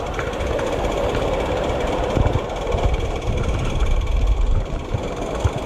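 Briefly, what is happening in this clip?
Miniature steam locomotive heard close up, a steady mechanical running noise that carries on without a break.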